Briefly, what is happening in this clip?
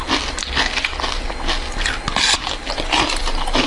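Close-miked biting and crunching of frozen jelly, a fast run of crisp cracks and crunches.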